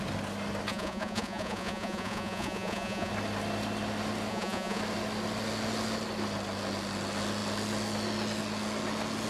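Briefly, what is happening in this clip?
Caterpillar crawler bulldozer's diesel engine running under load, its pitch shifting several times as it works. Over it come crunching and splintering of waste and wood debris being pushed and crushed.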